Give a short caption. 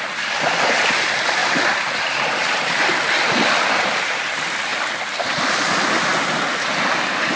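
Small sea waves breaking at the shoreline and washing up over sand.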